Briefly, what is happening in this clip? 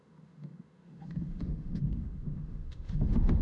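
Wind rumbling on the microphone over water lapping at a plastic kayak's hull.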